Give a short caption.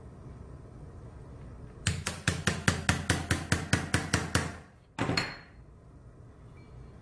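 A small mallet striking a bone tap to cut the pilot hole for a suture anchor in a practice bone model.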